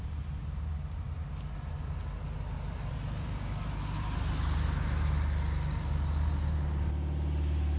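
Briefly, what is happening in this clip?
Classic Volkswagen Beetles' air-cooled flat-four engines driving past one after another.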